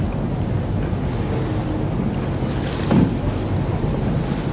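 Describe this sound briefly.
A boat's engine runs steadily with a low hum, under wind buffeting the microphone and the wash of choppy water.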